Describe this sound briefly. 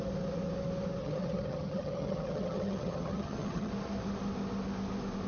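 Boeing 717's Rolls-Royce BR715 jet engines running at idle, a steady hum heard from inside the passenger cabin.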